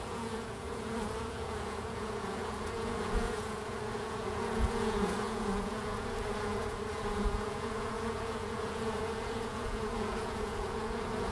Langel, Köln, Deutschland - Bienen im März / Bees in march
20 ° C, in den Sonnenstundenfliegen fliegen die Bienen jetzt in großen Mengen aus. Sie finden sehr viel Pollen. Die erste große Menge Nektar werden die Bienen mit der Salweidenblüte finden.
Der Recorder lag direkt unter dem Einflugloch. Manche Bienen bleiben kurz im Windfell hängen.
20 ° C (68 F).
In the sun hours, the bees now fly in large quantities. They will find a lot of pollen. The first large quantity of nectar the bees will find in the flower of the goat willow.
The recorder was placed directly below the entrance hole. Some bees remain short hanging in the wind coat.